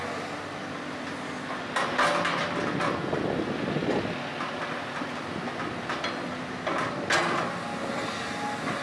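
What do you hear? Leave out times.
CAT 320D hydraulic excavator working: the diesel engine runs under load with a steady hum from the hydraulics, and a few sharp metallic clanks from the bucket and boom as it digs and dumps soil.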